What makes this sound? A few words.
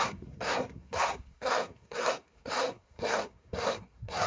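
hide scraper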